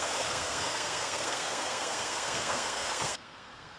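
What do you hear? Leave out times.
Shallow stream running over stones.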